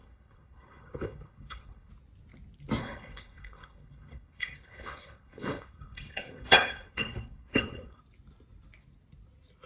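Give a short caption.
A person chewing chicken and rice close to the microphone, a run of irregular short chewing and mouth sounds with scattered clicks of a spoon on a plate.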